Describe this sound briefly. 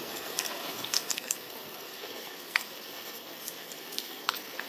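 Water from a highbanker's spray bar rushing steadily over gravel on the metal classifier screen, with stones clicking and knocking against the screen and hopper.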